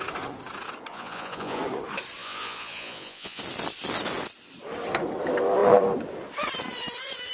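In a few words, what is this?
power tools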